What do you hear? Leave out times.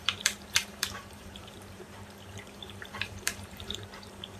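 Wooden craft stick stirring acrylic paint with pouring medium in a small plastic cup: scattered light clicks and taps of the stick against the cup, in short clusters, over a steady low hum.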